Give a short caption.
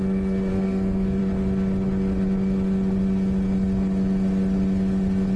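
Boat's outboard motor running at a steady cruising speed, an even, unchanging engine note.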